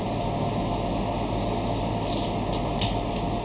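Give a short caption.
A long kitchen knife slicing and scraping through the fat and meat of a whole beef sirloin on a plastic cutting board, in clusters of short rubbing strokes. A steady background hum runs underneath.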